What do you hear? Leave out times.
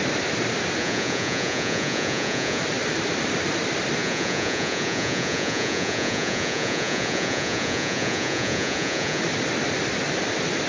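Steady rushing of a river, a constant hiss of flowing water.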